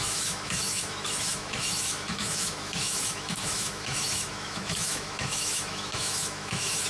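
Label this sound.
knife sharpener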